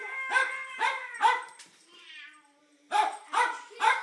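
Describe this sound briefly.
Jack Russell terrier barking excitedly.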